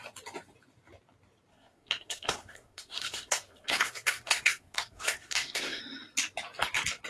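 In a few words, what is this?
card pack wrapper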